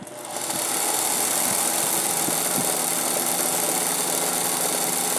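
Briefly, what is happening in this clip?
20U industrial zig-zag sewing machine running steadily, stitching hand-guided embroidery into hooped fabric.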